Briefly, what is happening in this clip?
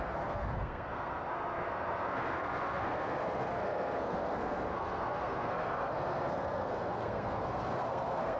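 Busy motorway traffic of lorries and cars passing.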